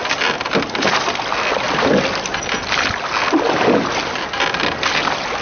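Wooden oars working in a rowing skiff under way, with sharp knocks from the oars in their thole pins on each stroke over the splash and rush of water.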